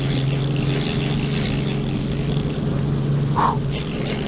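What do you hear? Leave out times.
Boat engine running steadily underway, a low drone with wind and water rushing past.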